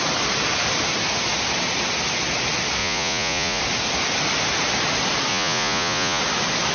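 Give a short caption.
Steady rush of a mountain creek falling over rock ledges and cascades.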